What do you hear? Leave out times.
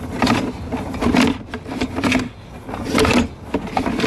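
Sewer inspection camera's push cable being fed by hand down a cast iron vent stack.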